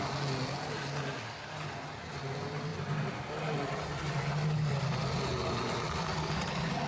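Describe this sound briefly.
Tri-ang R.357 Class 31 model diesel locomotive running round OO gauge track, its small electric motor humming steadily and its wheels rattling on the rails. The sound swells and fades several times as the train comes close and moves away.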